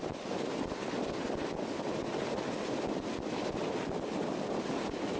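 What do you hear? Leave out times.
Norfolk & Western Class J No. 611 steam locomotive running at speed, heard from the cab window as a steady rumble, rattle and wind rush.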